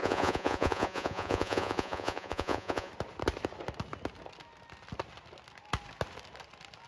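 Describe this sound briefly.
Firecrackers packed inside a burning Dussehra effigy going off in a dense, rapid crackle.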